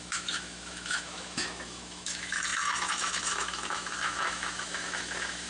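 7-Up soda poured from a can into a metal cup, a faint splash and fizz from about two seconds in, with a few light clicks before it.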